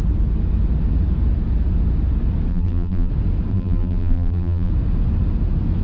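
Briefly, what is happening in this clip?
Airbus A380 engine and airflow rumble heard inside the passenger cabin.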